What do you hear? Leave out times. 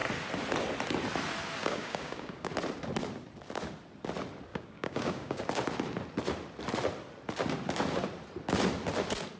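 A 214-shot 'Zig Zag' fireworks cake firing.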